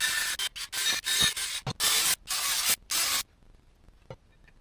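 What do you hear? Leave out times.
A hand file rasping on the freshly sawn edge of an aluminum flat bar, deburring it.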